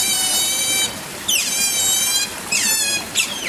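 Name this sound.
otter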